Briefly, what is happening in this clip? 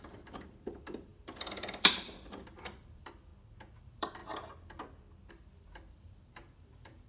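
Antique ogee wall clock ticking, with two long spells of rapid ratchet clicking as its movement is wound with a key.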